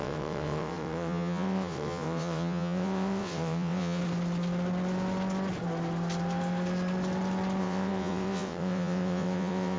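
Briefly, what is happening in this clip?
Rally car engine heard from inside the cabin, pulling hard on a gravel stage.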